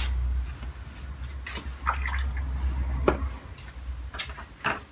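A watercolour brush being rinsed in a water pot: light dripping and splashing with several short clicks and knocks against the pot. A low rumble in the background fades out about three and a half seconds in.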